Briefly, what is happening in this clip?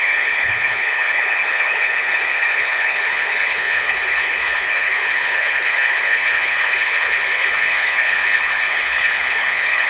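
DCC sound decoder in an N gauge Dapol Class 56 model, playing a Class 56 diesel engine running through two small speakers. The engine sound is steady.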